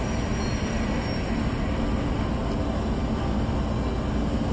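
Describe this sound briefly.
JR 381-series electric express train rolling slowly along the platform, a steady low rumble with a constant hum.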